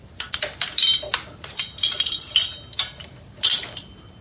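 Small metal ignition parts, the points plate and condenser assembly, clicking and clinking as they are worked loose and handled by hand. About a dozen sharp, irregular metallic clicks, some with a brief ring.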